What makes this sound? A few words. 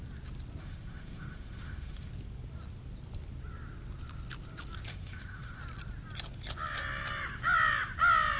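crow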